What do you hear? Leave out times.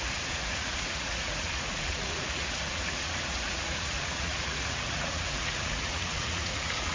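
Fountain jets splashing steadily into a pool: an even hiss of many small streams of falling water.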